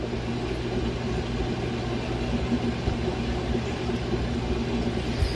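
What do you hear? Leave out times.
BTECH handheld two-way radio on a police channel.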